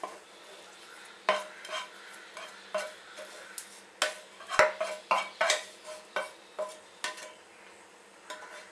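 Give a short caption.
Wooden spatula stirring and scraping sesame seeds in melted sugar in a nonstick pan.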